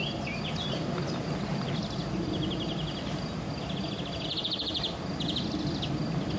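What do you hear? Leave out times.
Open-field ambience: birds singing and insects chirping.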